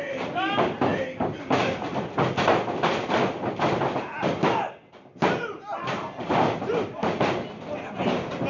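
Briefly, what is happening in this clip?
Crowd voices and shouting at ringside, broken by thuds of wrestlers' bodies hitting the wrestling ring mat.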